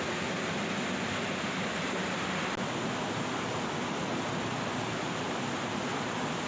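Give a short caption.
Rushing water of a fast, rocky mountain river.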